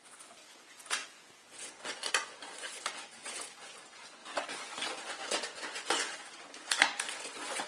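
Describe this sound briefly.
Cardboard box packaging being handled: cardboard inserts and flaps scraping and rustling, with irregular clicks and crinkles as hands rummage inside the box.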